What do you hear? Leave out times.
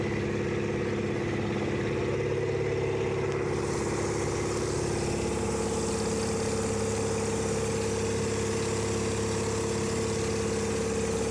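Engine of a wooden harbour boat running steadily while the boat is under way, a loud, even drone whose pitch shifts slightly a couple of times.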